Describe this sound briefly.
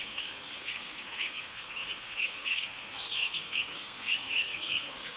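Steady, high-pitched drone of forest insects.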